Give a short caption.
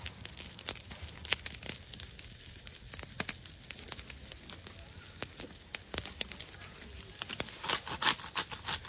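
Charcoal grill crackling and popping under beef and mushrooms on a wire mesh grate.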